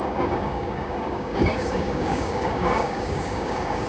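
Steady running noise of a JR Yamanote Line commuter train heard from inside the car: wheels rumbling on the rails. A single short knock comes about one and a half seconds in.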